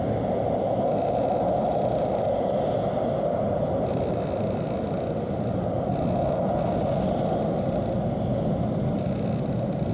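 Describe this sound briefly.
Twin turbofan engines of a J-AIR Embraer regional jet running at low power as it taxis on the wet runway, a steady rushing jet noise.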